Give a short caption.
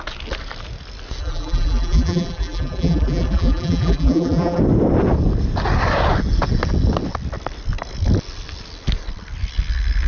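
Mini BMX bike rolling along an asphalt path: a steady rumble of tyres and riding noise, with a few sharp knocks along the way.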